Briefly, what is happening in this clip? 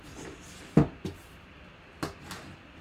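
Cardboard shipping box being handled and opened: scattered knocks and short scrapes as it is set down and turned on the table.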